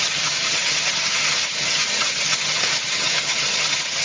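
Food frying in hot oil in a large iron wok (kadai), a steady sizzle.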